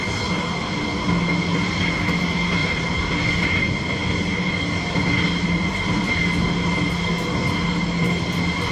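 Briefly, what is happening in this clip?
Several F-16 jet engines idling on the ramp: a steady high turbine whine over a low hum.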